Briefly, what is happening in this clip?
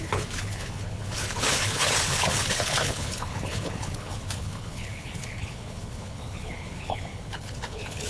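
Silver Spangled German Spitzhauben chickens moving about in a coop.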